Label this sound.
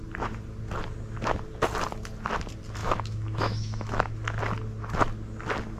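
footsteps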